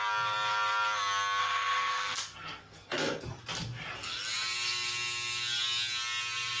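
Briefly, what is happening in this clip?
Electric hair clippers buzzing steadily as they trim a beard.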